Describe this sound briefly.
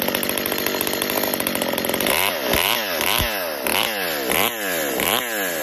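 Gas chainsaw cutting a log, its chain filed sharper on one side, which the sawyer expects to make the cut walk off to that side.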